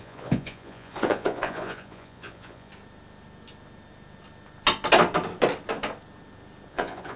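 Clusters of light clicks and knocks, like small objects being handled and bumped. The loudest run comes about five seconds in.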